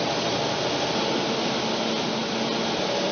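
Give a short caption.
Steady rushing noise inside a passenger train carriage, like its air-conditioning running, with a faint low hum under it.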